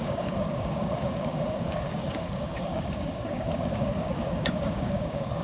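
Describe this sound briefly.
Steady roar of an outdoor gas burner under a large steel stockpot, with the meat and broth at a rolling boil and a few faint clicks from stirring with a wooden spoon.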